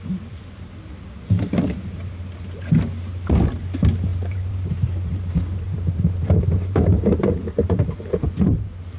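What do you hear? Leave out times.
A person shifting about inside a small car's cabin: scattered knocks, thumps and rustling of bedding and clothing against the seats and trim, over a steady low hum.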